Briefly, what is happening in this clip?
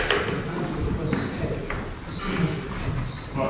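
Backsword sparring on a wooden hall floor.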